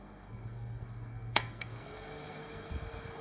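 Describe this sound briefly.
Small desktop USB fan's motor whirring steadily.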